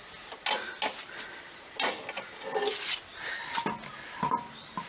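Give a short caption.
Irregular metal clinks and knocks, about a dozen, from a car jack and its lever being worked to lower the car slowly.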